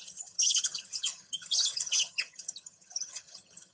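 A rapid run of short, high-pitched chirps and squeaks, densest in the first half, with crackly clicks among them.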